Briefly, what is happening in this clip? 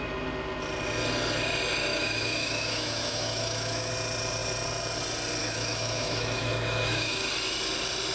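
A wood lathe spins up, and a hand tool cuts into the turning hardwood duck call blank: a steady scraping hiss over the motor's hum, taking more wood out of the mouthpiece.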